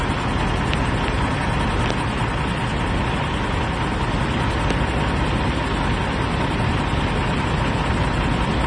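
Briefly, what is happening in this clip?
A vehicle engine idling steadily, heard from inside the vehicle.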